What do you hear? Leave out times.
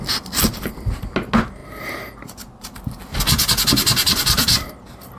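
Small handling and cutting noises from hobby tools working on miniature parts: scattered clicks, taps and scrapes.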